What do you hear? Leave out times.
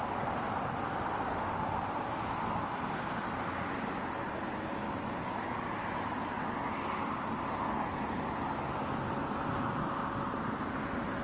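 Steady roar of jet airliner engines with a faint steady whine.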